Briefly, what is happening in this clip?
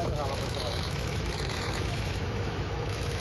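A boat engine running steadily at speed on a river.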